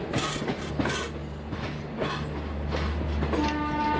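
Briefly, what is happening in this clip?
Passenger coaches rolling through station yard tracks, the wheels clacking over rail joints and points in irregular clicks above a steady low rumble.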